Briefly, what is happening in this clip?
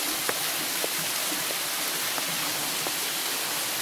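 Waterfall cascading down a rock face and splashing into a pool: a steady rush of falling water.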